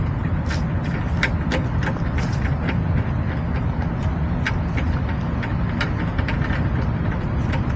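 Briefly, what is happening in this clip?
Backyard chicken coop ambience.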